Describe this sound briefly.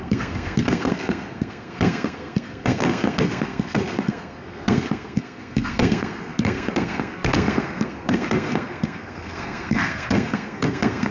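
Fireworks display.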